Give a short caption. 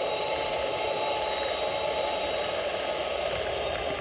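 Electric hand mixer beating cream and condensed milk in a glass bowl to thicken it. After a few light knocks, the motor starts abruptly and runs steadily with a whine.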